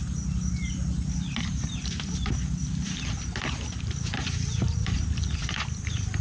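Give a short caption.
Hand mixing and squeezing raw sliced beef in a plastic bowl: irregular wet clicks and squelches over a steady low hum.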